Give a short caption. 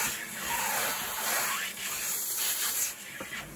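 Hand sanding of filler on a fiberglass model-glider fuselage with a sanding block.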